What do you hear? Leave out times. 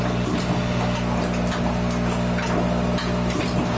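Automated rotary-indexing assembly machine running: a steady low hum with a dense layer of clicks, clatter and hiss from its pneumatic actuators and part feeders.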